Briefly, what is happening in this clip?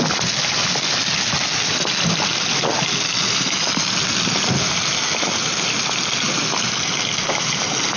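Steady hiss with scattered light clicks and taps of chopsticks, plates and plastic cups being handled while eating.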